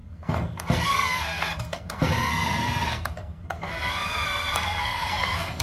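Small electric drive motors and plastic gearboxes of toy RC cars whining under load, pitch rising and falling. There are two runs with a short break about three and a half seconds in, and a few sharp plastic clicks and knocks.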